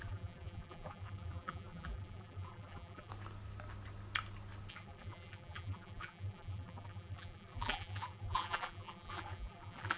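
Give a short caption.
Close-up mouth sounds of eating soft noodles: chewing with small wet clicks and smacks.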